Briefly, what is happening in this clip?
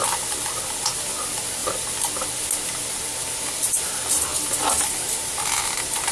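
Small clicks, taps and light scrapes of handling a hot glue gun and styrofoam pieces at a craft table.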